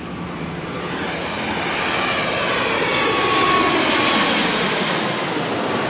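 Airplane engine flying past: a steady engine noise that swells to its loudest about halfway through, then fades, with faint tones sliding down in pitch as it passes.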